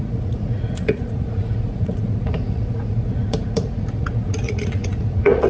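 Scattered light clicks and taps of small plastic kitchen items being handled on a countertop, a medicine syringe and a plastic cup being readied for a dose of honey, with two sharper knocks about five and a half seconds in, over a faint low hum.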